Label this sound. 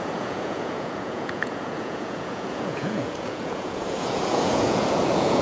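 surf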